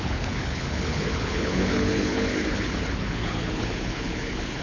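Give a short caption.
Road traffic and car noise, a steady low rumble.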